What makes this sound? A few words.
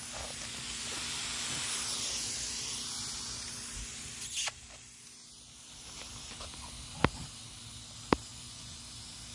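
hose spray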